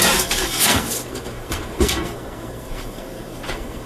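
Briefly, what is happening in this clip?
Tappan electric oven door opened, a dish scraping onto the rack.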